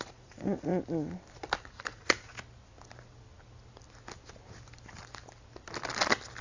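Tarot cards being handled: scattered light clicks and snaps, with a louder rustling burst about six seconds in. A brief hum from the reader about half a second in.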